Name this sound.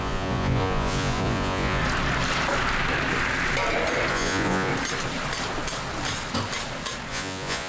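spatula on griddle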